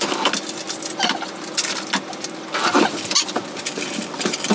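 Spatula scraping soft cream cheese out of its opened foil wrapper into a bowl: scattered small scrapes, crinkles and taps, the loudest about three seconds in.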